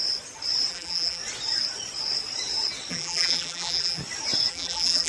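Cricket chirping faintly, a high, even chirp about twice a second over a near-silent room.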